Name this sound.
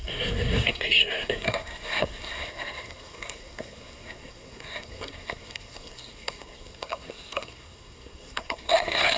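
camera handling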